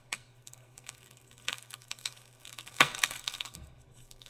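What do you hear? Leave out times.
Utility knife cutting through EPS foam-board insulation: irregular scraping, crunching strokes with several sharp cracks as the foam gives way.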